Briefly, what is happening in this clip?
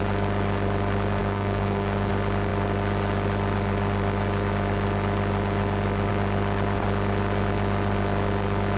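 Steady electrical mains hum with several steady overtones, unchanging throughout.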